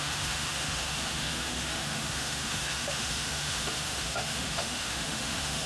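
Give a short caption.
Shredded cabbage and smoked fish sizzling in hot oil in a pan, over a steady low hum. A wooden spoon stirs them, with a few sharp clicks against the pan.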